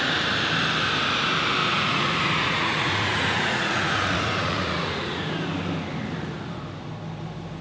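Chassis dyno rollers and the 2018 Camaro SS's driveline coasting down after a pull, a high falling whine, while the 6.2 L LT1 V8 runs low near idle underneath. The whole sound fades over the last few seconds.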